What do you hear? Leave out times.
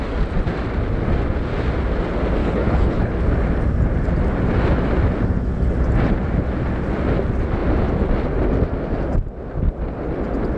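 Wind buffeting the microphone on an open game-drive vehicle as it drives along a dirt track, with the vehicle's engine and road noise underneath.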